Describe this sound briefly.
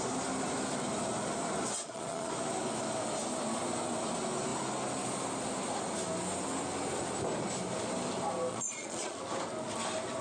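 Heavy diesel truck engines labouring uphill in low gear, their drone rising and falling in pitch as the trucks pull round a steep hairpin. The sound changes abruptly several times as one truck gives way to the next.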